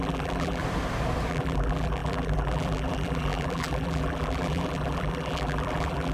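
Steady low background rumble and hiss with no clear rhythm or tone, and a single sharp click about three and a half seconds in.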